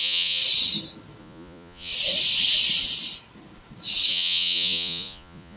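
A person breathing close to a microphone: three breaths, each about a second and a half long, coming roughly every two seconds, louder and softer in turn like in- and out-breaths.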